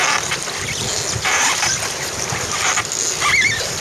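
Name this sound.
water waves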